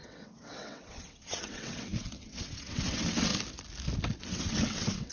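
A white plastic bag crinkling and footsteps on dry leaves and stones, starting about a second in.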